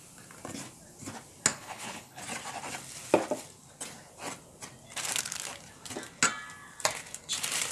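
A spoon scraping and knocking against a stainless steel mixing bowl while stirring a thick flour-and-beer batter, in irregular strokes with a few sharper clinks.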